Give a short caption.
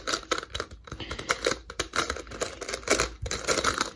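Plastic clicking and clacking of a GAN Skewb puzzle being turned quickly by hand during a speedsolve, in rapid bursts of turns broken by short pauses.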